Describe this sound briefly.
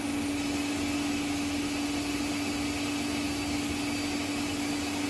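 Kenwood stand mixer whisking egg whites in a stainless-steel bowl.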